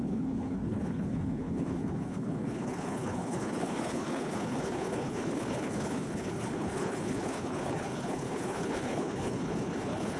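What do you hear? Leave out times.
A tram running along its rails, heard from inside the car: a steady rumble of wheels on track with a low hum.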